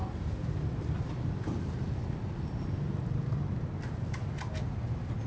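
Steady rumble of street traffic, with a few sharp knocks and crunches from a cleaver cutting crispy-skinned roast pork on a wooden chopping block, one about a second in and a quick cluster about four seconds in.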